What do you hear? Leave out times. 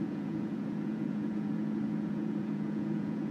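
Steady engine and airflow noise inside the cabin of a Boeing 747-400 in the climb after takeoff, its General Electric CF6 turbofans running at climb power. A deep, even drone carries a faint steady whine above it.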